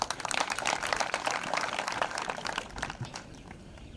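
Crowd applauding, a dense patter of many hands clapping that dies away about a second before the end.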